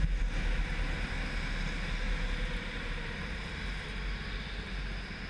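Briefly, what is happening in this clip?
Racing go-kart engine heard from on board the kart, with a heavy low wind rumble on the microphone.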